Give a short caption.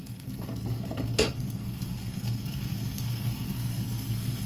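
Stir-fried rice vermicelli sizzling in a hot wok as it is stirred and scooped out.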